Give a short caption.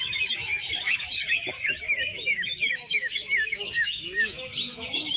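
Many caged green leafbirds (cucak ijo) singing at once in a dense, unbroken chorus of fast chirps and trills, with no single bird standing out.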